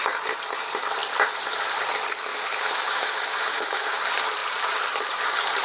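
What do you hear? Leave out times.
Bacon sizzling in hot grease in a pan: a steady frying hiss with frequent small pops and crackles, growing a little louder as more raw strips are laid in.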